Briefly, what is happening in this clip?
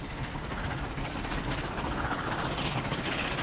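Steam locomotive hauling a train in the distance, growing louder as it approaches.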